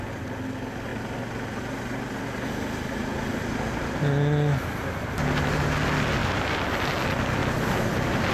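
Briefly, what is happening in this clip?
Bajaj Dominar 400's 373cc single-cylinder engine running as the motorcycle rides along, getting gradually louder, with wind on the microphone.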